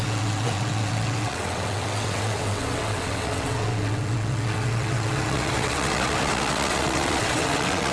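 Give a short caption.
Diesel railcar engine running with a steady low hum.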